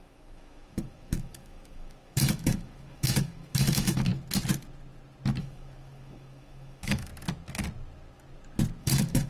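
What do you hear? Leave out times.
Smith Corona Clipper manual typewriter being typed on: runs of hard, sharp clacking keystrokes with short pauses, over a low steady hum through the busiest stretch.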